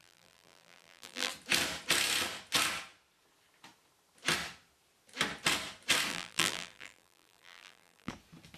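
Makita cordless impact driver driving screws through clear corrugated polycarbonate sheet into a wooden frame, in two clusters of short, loud bursts and one more near the end.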